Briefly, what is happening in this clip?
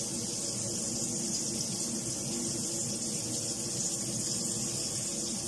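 Floured pieces frying in shallow oil in a pan, a steady sizzling hiss with a low rumble underneath.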